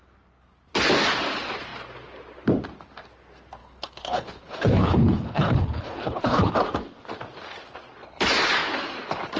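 Rifle gunfire in a western film soundtrack: a sudden shot about half a second in with a long echoing tail, a run of heavy thuds and sharp cracks in the middle, and another echoing shot near the end.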